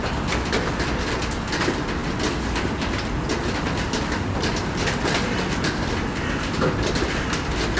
Seraing, Belgique - The coke plant
In the abandoned coke plant, walking in the "tar" section of the factory, while rain is falling. Everything here is dirty and polluted.